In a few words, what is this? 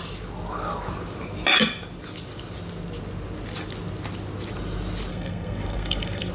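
cutlery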